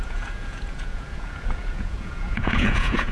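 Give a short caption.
Steady low wind noise on the microphone over open water.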